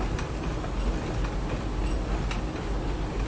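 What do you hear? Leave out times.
Factory machinery for grinding and processing rice husk, running steadily: a dense low rumble and hiss with faint scattered clicks.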